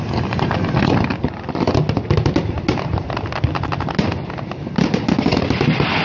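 Fireworks display: a fast, irregular string of bangs and crackling bursts. The bangs thin out briefly about four seconds in, then a dense volley follows.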